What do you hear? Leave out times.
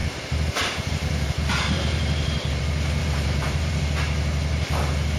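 A truck-mounted crane's engine running steadily at idle, with scattered sharp metal clanks and knocks from work on a railcar being scrapped.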